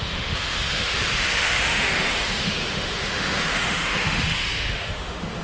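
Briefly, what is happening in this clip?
Wind buffeting the microphone of a bike-mounted camera while cycling.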